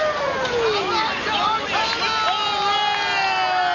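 Several siren-like wails overlapping: each sweeps up quickly and then winds slowly down in pitch. One starts at the beginning and more join about halfway through, over the murmur of a parade crowd.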